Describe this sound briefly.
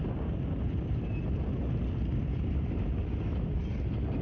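A passenger train running along the track, heard from on board. Its wheels and carriages make a steady, loud rumbling noise.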